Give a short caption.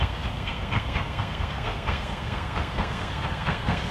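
Steam locomotive hauling a passenger train, its exhaust beating in a steady rhythm as it approaches.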